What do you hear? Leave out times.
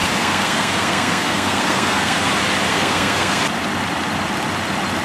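Diesel railcar engine idling steadily with a low hum.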